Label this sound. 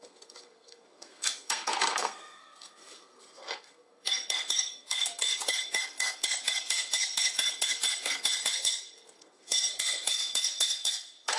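hammer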